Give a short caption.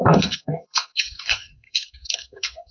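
Close-miked eating by hand: chewing, lip smacks and wet squishes of fingers working fish and rice, with scattered small clicks.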